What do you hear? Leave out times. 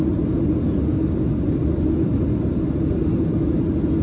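Boeing 737-800's CFM56-7B jet engines and airflow heard inside the passenger cabin as a steady, even drone, mostly low rumble, with no change in pitch or level.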